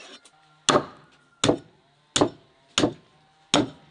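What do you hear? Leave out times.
Meat cleaver chopping through a rack of lamb ribs onto a wooden cutting board.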